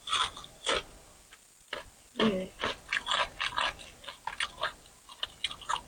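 Close-up chewing of crispy Popeyes fried chicken: sharp crackling crunches of the breaded skin come in quick clusters, with a short lull about a second in.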